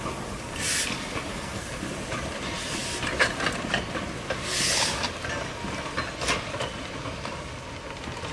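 Goods train of short four-wheeled wagons hauled slowly past by an A1X 'Terrier' steam tank engine: a steady rolling rumble with wheels knocking over rail joints, the sharpest knocks about three and a half and six and a half seconds in, and a few bursts of steam hiss in the first half.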